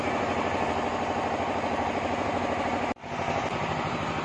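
A loud, steady engine-like running sound with a fast, even pulse. It drops out for an instant about three seconds in.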